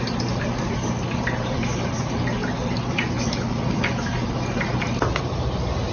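Running saltwater aquarium: a steady low hum of the tank's pumps under many small drips and trickles of water.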